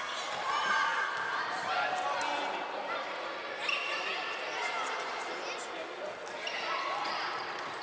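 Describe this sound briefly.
Children shouting and calling in high voices in an echoing sports hall, with the thuds of a futsal ball being kicked and bouncing on the wooden floor and the patter of running feet.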